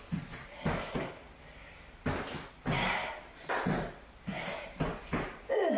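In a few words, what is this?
footsteps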